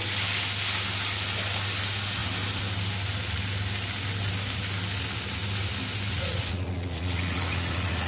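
Chopped tomatoes and masala sizzling in a non-stick frying pan, stirred with a wooden spatula at first, over a steady low hum. About seven seconds in, water is poured into the pan.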